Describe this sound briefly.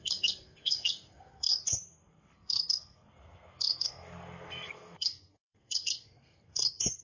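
Long-tailed shrike singing. It starts with scattered short chirps that rise and fall.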